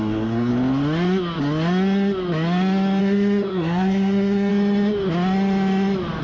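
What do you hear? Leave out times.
Yamaha dirt bike engine running at low revs.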